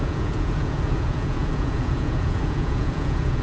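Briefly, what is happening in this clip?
Hitachi 350H hydraulic excavator's diesel engine running steadily under load as it digs and loads sand into a dump truck, a low rumble with no breaks.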